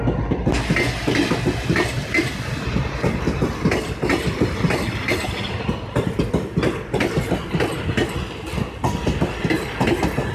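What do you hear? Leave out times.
Indian Railways parcel train of NMG wagons rolling past at close range: wheels clattering rapidly over rail joints over a steady rumble.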